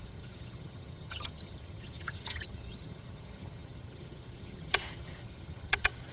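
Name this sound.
fish splashing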